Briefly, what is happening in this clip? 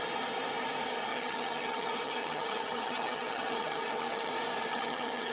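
Steady hiss from the steaming pot of boiling water on a mie ayam noodle cart, with a few faint clicks.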